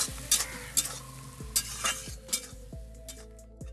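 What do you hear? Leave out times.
A metal spatula scrapes and clinks against a metal kadai as tomatoes and sugar are stirred in oil, with a steady frying sizzle underneath.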